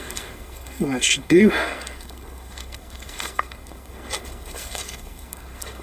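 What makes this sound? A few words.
whittling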